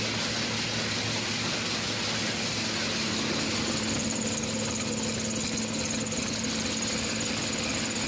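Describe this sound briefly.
Atta chakki flour mill running steadily as grain feeds from its hopper into the grinder: a loud, even machine drone with a constant hum.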